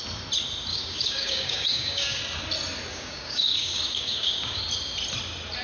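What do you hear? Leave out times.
Basketball game on a hardwood gym floor: a ball bouncing with repeated low thumps and short high squeaks of sneakers on the court, with players' distant voices.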